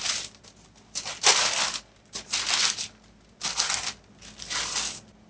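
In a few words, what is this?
tissue paper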